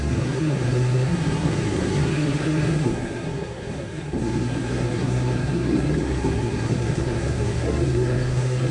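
Engine and road noise of a moving vehicle, heard from inside the cabin: a steady low hum over rumble. The level dips briefly about three and a half seconds in, then comes back up.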